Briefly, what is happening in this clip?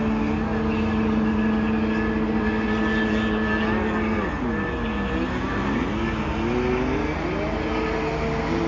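Stand-up jet ski's engine running at a steady high pitch.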